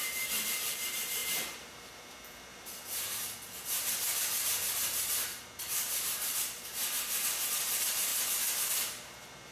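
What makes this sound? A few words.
brush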